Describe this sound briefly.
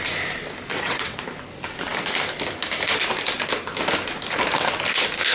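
Thin clear plastic bag being pulled and handled, rustling and crinkling in irregular crackles.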